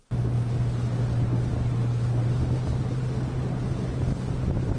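Fishing boat under way, its Honda 90 four-stroke outboard running at a steady speed with a constant low hum. Water rushing past and wind buffeting the microphone sit over it. The sound cuts in abruptly a moment in.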